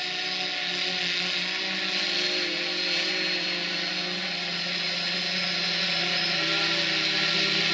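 A steady motor hum and whine over a hiss, slowly growing louder.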